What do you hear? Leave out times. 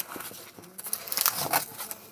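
A cardboard shipping box being pulled open by hand, its flaps scraping and tearing, with plastic packaging crinkling, in irregular rustling bursts.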